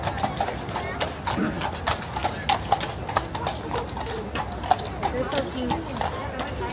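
Shod hooves of two police horses clip-clopping at a walk on hard paving, in an irregular run of sharp knocks.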